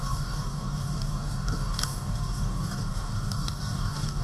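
Newspaper being folded and smoothed by hand on a tabletop: a few faint rustles and ticks, the clearest about two seconds in, over a steady low background hum.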